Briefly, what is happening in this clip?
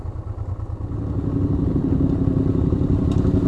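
Honda Transalp 650 V-twin motorcycle engine running at low speed.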